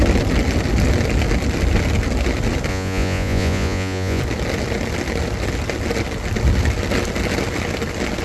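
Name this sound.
thunder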